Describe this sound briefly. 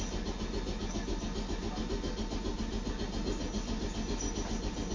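Mobo 621 electric tram's air equipment while the tram stands still: a burst of air hiss.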